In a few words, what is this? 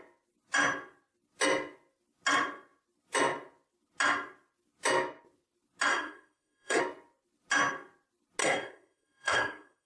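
clock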